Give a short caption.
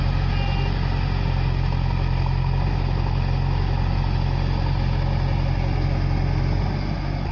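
JCB 3DX backhoe loader's diesel engine running steadily while the backhoe arm digs, the engine note dipping briefly a couple of times.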